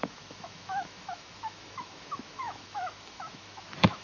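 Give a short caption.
Newborn puppies squeaking and whimpering.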